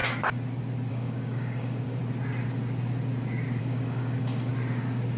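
A steady low hum throughout, with one sharp click about half a second in.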